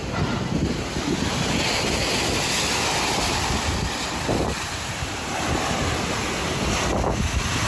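Sea waves washing and breaking on a rocky shore, with wind buffeting the microphone; two waves surge louder, about four and a half and seven seconds in.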